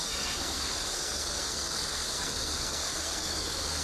Busan Museum of Modern Art 3